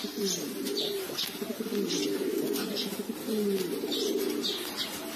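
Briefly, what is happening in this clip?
Domestic pigeons cooing continuously, many birds overlapping in a low, rolling chorus, with scattered short clicks and taps among them.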